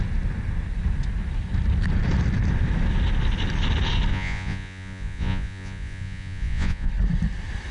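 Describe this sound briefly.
Wind buffeting the microphone in an uneven low rumble, over the wash of small sea waves, with a few sharp clicks.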